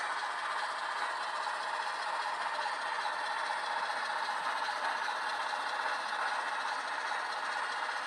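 Sound decoder in a model diesel locomotive playing a diesel engine running sound through its small onboard speaker as the locomotive drives along the layout. The sound is steady and even, with little bass.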